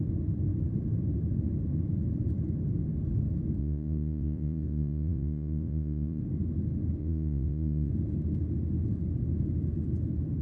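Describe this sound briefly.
Inside the cabin of a Boeing 737 airliner climbing after takeoff: the jet engines at climb power and the airflow over the fuselage make a steady, low rumble that never changes.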